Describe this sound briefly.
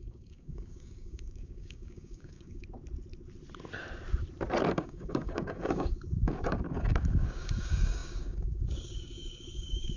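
Close handling noise of a caught grouper being unhooked by hand: glove and fish rustling and scratching, with many small sharp clicks from the metal jig and its hooks.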